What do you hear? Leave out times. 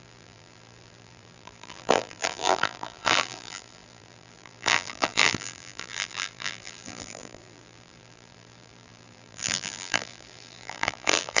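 Plastic DVD keep case being handled, opened and snapped shut: a series of sharp plastic clicks and snaps with light rustling between them.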